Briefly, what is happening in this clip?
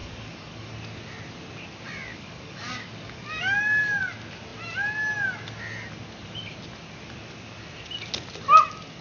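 Indian peafowl calling while feeding.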